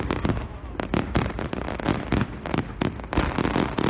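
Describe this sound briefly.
Fireworks display at full tilt.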